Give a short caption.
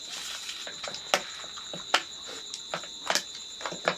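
A steady high insect trill, typical of crickets, runs under irregular sharp clicks and smacks from people eating rice by hand from metal plates.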